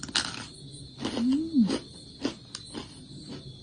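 A person eating a crispy, crunchy fried snack: sharp crunching clicks while chewing, and a hummed 'mmm' that rises and then falls about one and a half seconds in.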